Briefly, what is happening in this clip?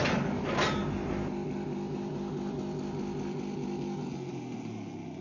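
An engine running.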